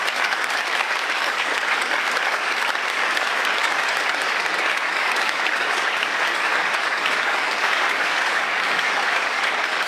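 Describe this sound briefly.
Sustained applause from a large audience filling a hall, a dense, steady clapping that keeps up without a break.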